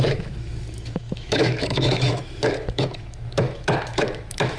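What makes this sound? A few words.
frost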